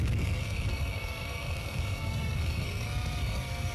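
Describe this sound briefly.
Losi LST XXL2's Dynamite .31 cu in two-stroke gasoline engine idling steadily while its bottom (low-speed) carburettor needle is turned.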